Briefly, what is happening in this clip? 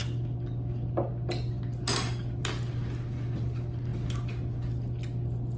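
Spoon and small glass bowl of ceviche set down on a wooden cutting board.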